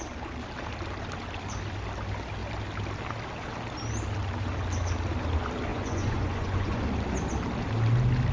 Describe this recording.
the city, the country & me: may 7, 2011